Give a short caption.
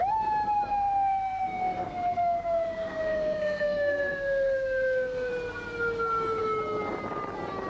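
Vehicle siren.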